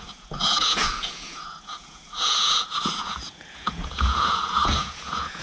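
A person breathing close to the microphone, about five noisy breaths in and out.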